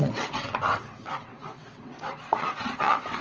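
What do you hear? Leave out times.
Bernese Mountain Dogs panting and snuffling in rough play: a run of short, irregular breathy sounds.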